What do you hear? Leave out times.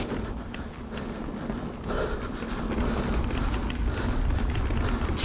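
Wind rushing over the microphone of a mountain bike descending a trail, with the steady rumble of the ride and frequent clicks and rattles from the bike.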